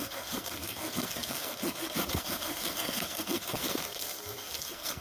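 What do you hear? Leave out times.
Dry wood branch being cut with a small hand cutting tool: continuous scratchy rasping with crackles of dry twigs and a few sharper snaps.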